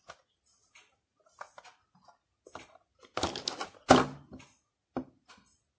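A makeup palette case handled close to the microphone: scattered light clicks and taps, then a rustling scrape and a loud knock about four seconds in.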